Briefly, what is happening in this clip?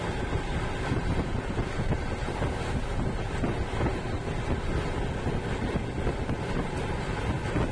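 Steady rush of wind and running noise from aboard the 12274 Howrah Duronto Express travelling at speed, with wind buffeting the microphone.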